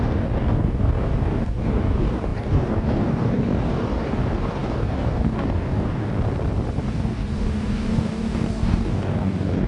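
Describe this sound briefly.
A drone's propellers and motors running steadily, with wind buffeting the onboard camera's microphone. A steady low hum comes and goes under the dense noise.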